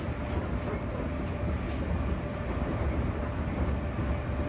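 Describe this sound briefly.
JR East 211 series electric train heard from inside the passenger car while running: a steady, even rumble of wheels on rail and running gear, with a thin steady tone running through it.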